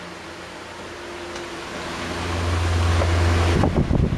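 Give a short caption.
Chrome oscillating desk fan running with a steady motor hum and rush of air.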